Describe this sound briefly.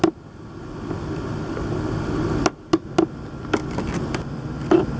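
Hammer striking a steel chisel to chip out the wet wooden core of a fiberglass boat deck: short runs of sharp knocks, a few blows at a time, with pauses between.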